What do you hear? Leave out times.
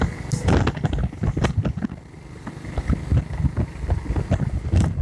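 Wind buffeting the phone's microphone in a moving car, a gusty low rumble with frequent short crackles over the road noise.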